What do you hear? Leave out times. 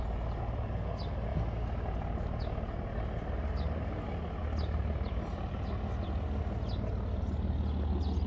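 Outdoor city ambience.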